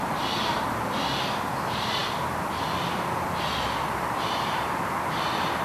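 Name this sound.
animal call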